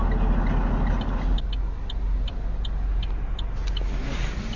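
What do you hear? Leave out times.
Low steady engine rumble of a truck.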